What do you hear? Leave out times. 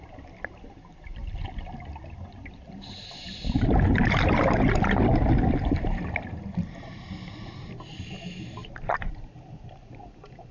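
Scuba diver breathing underwater through a regulator.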